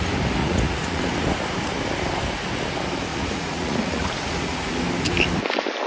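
Wind buffeting the microphone over the rush of small waves washing the shallow shoreline, a steady noise with a low rumble that cuts off abruptly near the end.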